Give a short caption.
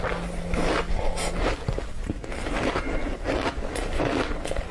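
Ice chunks coated in matcha and milk powder being bitten and chewed close to a clip-on microphone: a steady run of hard, irregular cracks and crunches.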